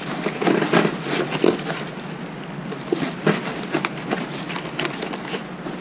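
Nylon briefcase-style plate carrier being handled as its zipper is worked: scattered fabric rustles and small clicks, with one sharper knock nearly one and a half seconds in.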